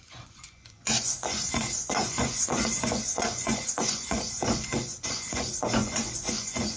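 Metal spatula scraping and stirring dry split moong dal in a metal kadai, the lentils rattling against the pan as they dry-roast. Repeated scrapes start about a second in.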